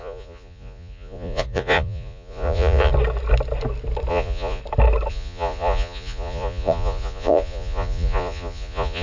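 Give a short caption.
Muffled underwater noise picked up through a GoPro Hero2's waterproof housing: a low rumble of water moving around the camera, with scattered crackles.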